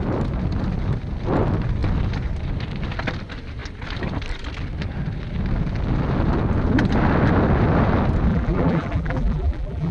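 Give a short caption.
Commencal Meta SX full-suspension mountain bike descending a loose rocky scree path: tyres crunching over stones and the bike rattling with dense, irregular clatter, over a low rumble of wind on the microphone.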